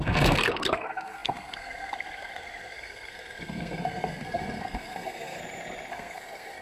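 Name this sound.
scuba bubbles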